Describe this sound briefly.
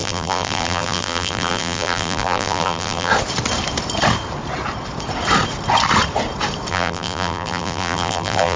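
Two dogs play-fighting in dry leaves: continual scuffling and rustling with short growls and snarls.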